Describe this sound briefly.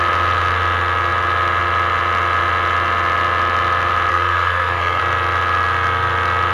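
Paramotor engine and propeller running steadily in flight at constant power, a continuous drone with a high, steady whine over it.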